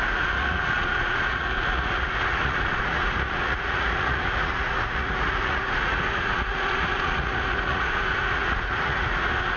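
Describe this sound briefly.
Electric motor and propeller of a Blitz RC Super Skysurfer RC plane whining at a steady pitch, heard from the onboard camera over rumbling wind noise.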